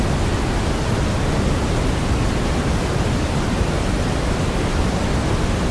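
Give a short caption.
Brown noise: a steady, unchanging rush of noise weighted toward the low pitches, deep rather than hissy.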